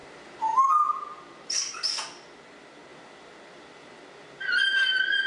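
Congo African grey parrot whistling: a short rising whistle about half a second in, two short harsh notes about one and a half seconds in, and a longer steady whistle near the end.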